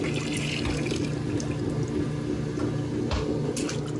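Whirlpool direct-drive top-load washer draining: its motor and drain pump hum steadily while water splashes out of the drain hose into a plastic tub. A single sharp knock sounds about three seconds in.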